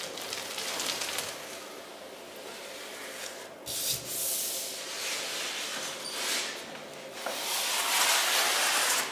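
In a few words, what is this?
filler knife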